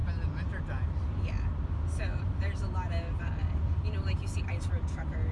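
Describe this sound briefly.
Steady low rumble of engine and tyre noise heard from inside a vehicle cabin at highway speed, with quiet talking over it.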